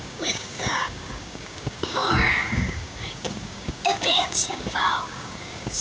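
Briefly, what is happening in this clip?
A child whispering to the camera in short, indistinct phrases.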